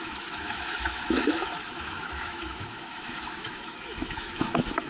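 Pool water heard through a camera held underwater: a steady muffled hiss and gurgle, with a brief louder muffled burst about one and a half seconds in and a few sharp clicks near the end.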